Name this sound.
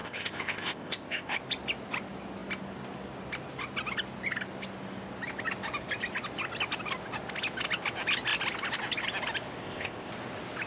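bulbul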